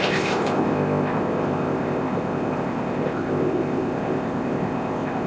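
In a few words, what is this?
match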